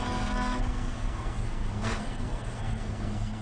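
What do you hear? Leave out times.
In-cabin sound of a Spec E46 BMW race car's straight-six engine working hard at high revs, its pitch falling and climbing several times with braking, shifting and acceleration.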